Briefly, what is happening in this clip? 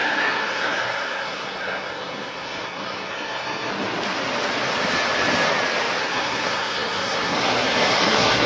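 Surf breaking on a beach.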